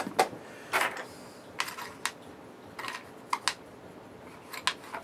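Irregular clicks and light taps of a cover being fitted and handled on the top deck of a 1968 Shibaden SV-700 reel-to-reel video tape recorder, about a dozen in all.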